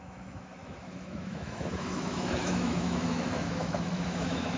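Class 170 Turbostar diesel multiple unit approaching and passing close by: its engine note and wheel-on-rail noise grow louder over the first two seconds or so, then hold steady as the carriages go past, with short clicks from the wheels in the second half.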